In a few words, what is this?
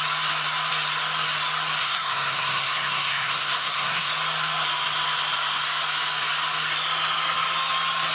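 angle grinder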